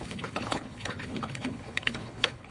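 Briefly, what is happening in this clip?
Irregular clicks, knocks and rubbing of a new battery cable in corrugated plastic loom being handled and fed into place in a car's engine bay, over a steady low hum.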